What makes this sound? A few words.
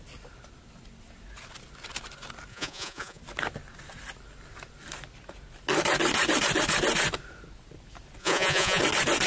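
sanding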